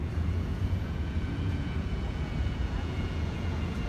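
Steady low engine drone with a faint high whine above it, and distant voices.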